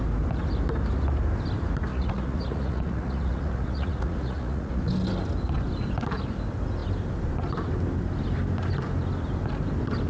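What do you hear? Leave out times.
Basketball bouncing on a hard outdoor court, dribbled in irregular runs of sharp bounces, over a steady low rumble.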